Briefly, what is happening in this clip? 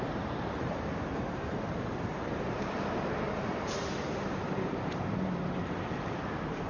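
Steady roar of downtown street traffic.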